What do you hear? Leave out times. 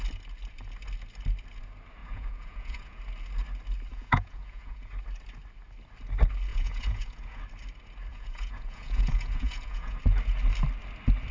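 Downhill mountain bike descent heard from a helmet-mounted camera: a constant rushing rumble of wind on the microphone.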